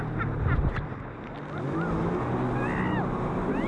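Yamaha WaveRunner jet ski running at speed, a steady engine drone under the hiss of water spray and rushing wash. A few short sliding tones come in near the end.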